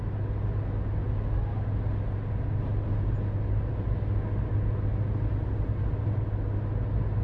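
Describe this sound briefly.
Steady low rumble of outdoor background noise with a faint constant hum, unchanging throughout.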